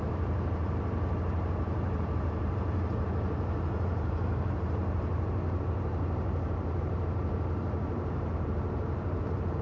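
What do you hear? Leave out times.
Semi-truck cruising at steady highway speed: a constant low engine drone with a faint steady whine over tyre and road noise.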